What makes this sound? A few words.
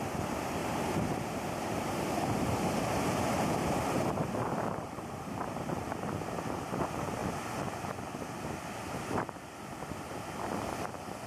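ocean surf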